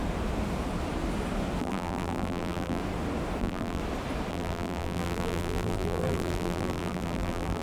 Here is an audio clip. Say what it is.
Soundscapes > Nature
Recording of 10 Beaufort winds, storm conditions with very high waves (29-41 feet), dense foam streaks, and reduced visibility at sea. 10 Beaufort winds are equivalent to 55-63 mph or 89-102 km/h. This is a field recording, on the island of Tinos, Greece. Recorder used: ZOOM H2essential in a special foam-protected housing to guard the equipment from the wind and the sea spray.
wind, gale-force, 10, ambience, field-recording, Beaufort